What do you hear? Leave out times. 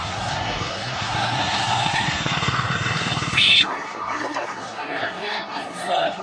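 A vehicle engine running close by.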